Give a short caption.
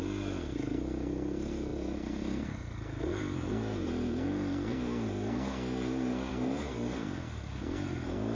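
Dirt bike engine being ridden along a trail, revving up and falling back over and over as the throttle is worked and gears change.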